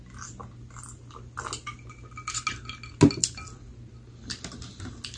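A drinking glass being set down, with light clinks and a brief ringing among small knocks and rustles. A single sharp knock about three seconds in is the loudest sound.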